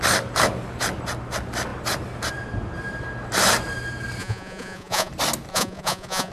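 Cordless power tool with a 9/16 socket backing the nut off the bottom of a sway bar end link. A run of sharp clicks, about three a second, gives way to a steady high whine with one loud burst in the middle. Another run of clicks follows.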